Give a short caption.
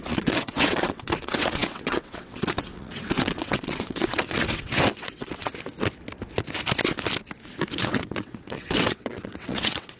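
Hand tools scraping and knocking on stone and gravel in dense, irregular clicks and scrapes.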